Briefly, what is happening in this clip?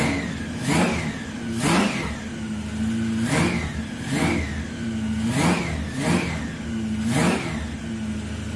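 Roots-supercharged engine of a 1969 Dodge Charger idling and being blipped: about eight quick revs, each rising and falling back.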